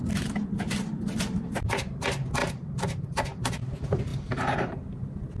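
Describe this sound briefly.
Kitchen knife chopping spring onions on a plastic cutting board.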